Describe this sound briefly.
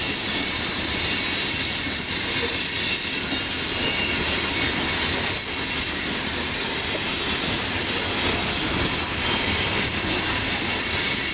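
Loaded coal cars of a CSX freight train rolling past, with a steady high screech and hiss of steel wheels on the rails.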